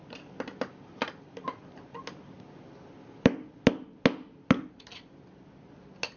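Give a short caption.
Hammer blows on a screwdriver used as a drift against the drum bearing pressed into an LG washing machine tub's rear hub: sharp metallic knocks with a short ring, in uneven runs.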